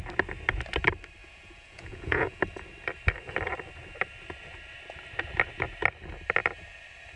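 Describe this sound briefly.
Underwater sound heard through a GoPro housing during spearfishing: a faint steady hum.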